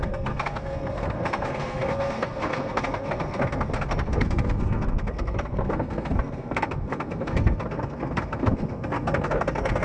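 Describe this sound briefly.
Cedar Point's Mean Streak wooden roller coaster train being hauled up the chain lift hill: the lift chain clattering steadily with a rapid, continuous run of clicks.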